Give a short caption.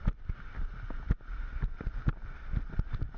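Wind rumbling over a GoPro in its housing, worn on a running greyhound, with irregular knocks and thumps from the jolting of her strides and splashing as she runs through shallow surf.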